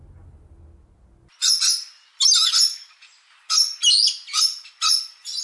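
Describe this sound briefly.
A run of separate animal sounds. First, high peeping chirps from ostrich chicks over a steady noise.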